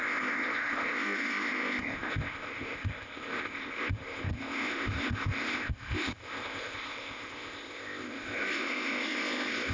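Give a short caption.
Dirt bike engine revving up and down as the rider works the throttle, its pitch repeatedly rising and falling, with frequent irregular low thumps of wind buffeting and jolts on the helmet-mounted microphone.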